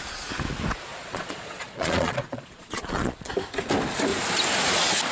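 Handling noise inside a car: clicks and knocks as the camera is taken from its dashboard mount and moved by hand, with a louder knock about two seconds in. A rush of noise builds near the end and cuts off suddenly.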